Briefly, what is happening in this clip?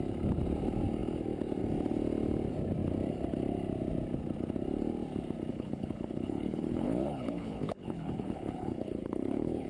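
Trials motorcycle engine running close to the microphone at low, steady revs.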